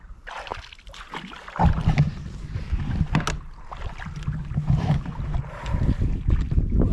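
Kayak being paddled on open lake water: paddle strokes and water splashing against the hull. About one and a half seconds in, a heavy low rumble of wind buffeting the microphone sets in.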